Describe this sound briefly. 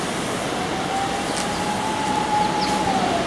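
Steady hum of street traffic.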